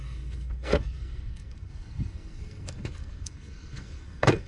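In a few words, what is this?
socket wrench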